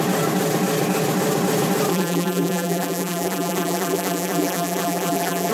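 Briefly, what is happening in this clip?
1930 Fairbanks Morse 450 hp six-cylinder two-stroke diesel engine running steadily, with an even, rhythmic beat.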